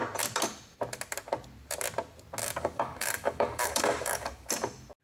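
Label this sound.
ratchet wrench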